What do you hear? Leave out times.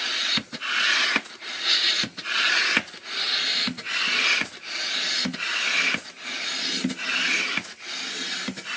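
Hand-operated floor air pump inflating a balloon.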